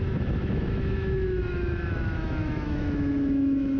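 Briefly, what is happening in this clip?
Onboard sound of a Honda 600 supersport motorcycle's inline-four engine at racing revs, over heavy wind rush.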